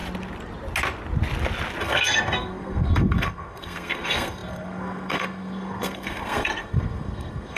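Metal tools and parts clinking and knocking on a metal-topped work table, several sharp knocks spread through, amid the rustle of a plastic bubble-wrap parts bag.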